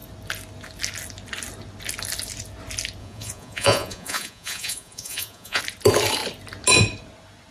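Metal fork scraping and clinking against a bowl while stirring curry sauce into rice: light scrapes throughout, with three louder clinks about three and a half, five and a half and six and a half seconds in.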